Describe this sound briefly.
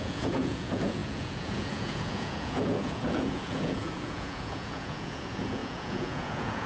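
Road traffic at an intersection: a steady wash of tyre and engine noise that swells and fades as vehicles pass.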